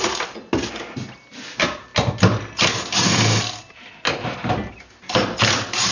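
Cordless drill/driver with an 8mm socket, run in several short bursts of whirring as it backs bolts out of a 4L60E transmission valve body.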